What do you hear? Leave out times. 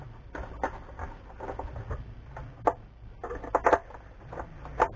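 Irregular clatter of plastic and metal scrap parts being handled and knocked about on a workbench while an appliance is taken apart by hand.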